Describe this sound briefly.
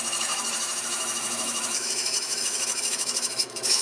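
Wood lathe spinning a wooden duck call barrel while a hand-held turning tool cuts into it: a continuous scraping, rasping cut over the lathe motor's steady hum, with a few brief breaks as the tool comes off the wood.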